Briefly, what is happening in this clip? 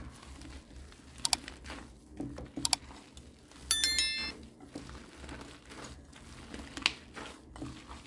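Hands squeezing and kneading foamy slime mixed with shaving foam and gel balls: irregular wet crackling and popping clicks.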